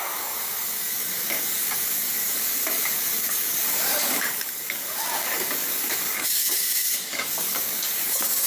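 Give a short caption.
Pneumatically driven automatic bag-forming machine running through its cycle: a steady mechanical clatter with clicks, broken by several short, loud hisses of compressed air as its cylinders fire and vent.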